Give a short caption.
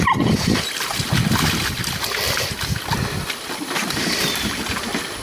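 Dogs wading and splashing in a hard plastic kiddie pool: irregular water splashes and sloshing.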